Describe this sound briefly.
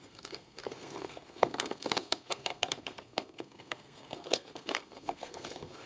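Stiff clear plastic blister packaging and cardboard crinkling and crackling as hands pull and pry at them, a dense run of irregular sharp clicks.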